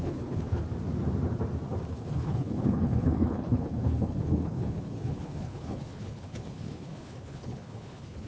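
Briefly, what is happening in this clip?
Thunder rumbling over steady rain in a thunderstorm.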